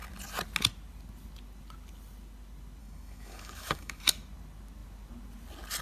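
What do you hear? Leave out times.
Tarot cards being dealt from the deck onto a wooden table: quiet rustling.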